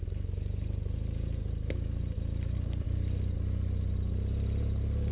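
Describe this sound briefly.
BMW boxer-twin motorcycle engine running steadily as the bike rides off-road through tall grass, with the bike rattling.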